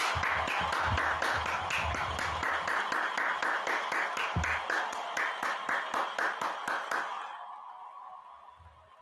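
Applause: steady, evenly spaced hand claps, about four or five a second, over a wash of clapping. The claps stop about three-quarters of the way through and the applause fades out.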